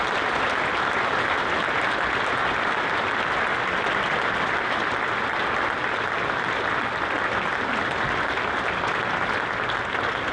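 Audience applauding steadily: many hands clapping together at the close of a speech.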